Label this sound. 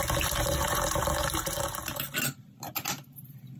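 water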